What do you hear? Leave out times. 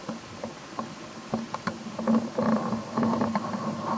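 Macaque biting and chewing a green fruit close to the microphone.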